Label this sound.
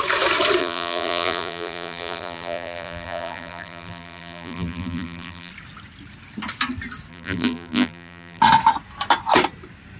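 pouring water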